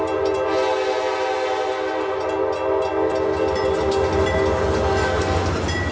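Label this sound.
train horn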